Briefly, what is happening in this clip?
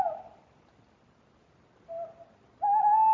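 Owl hooting.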